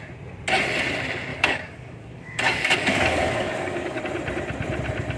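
Honda Shine's 125 cc single-cylinder four-stroke engine being started on choke. It turns over in two short bursts, then catches about two and a half seconds in and runs on at a steady idle.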